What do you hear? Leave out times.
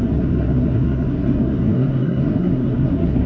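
Boeing 757-200 jet engines and airflow heard inside the passenger cabin: a loud, steady drone with a low rumble and a few constant hum tones, unchanging in pitch as the engines hold steady thrust in flight.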